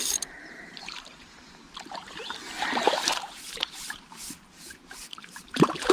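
Hooked carp splashing and thrashing at the surface close to the bank while it is played in, with a short high-pitched rasp at the very start and the loudest splash about six seconds in.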